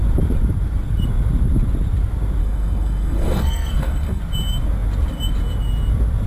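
Off-road vehicle's engine running at low revs as it crawls up a steep rock ledge. Several short high squeaks sound in the second half.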